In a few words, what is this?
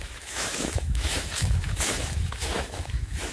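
footsteps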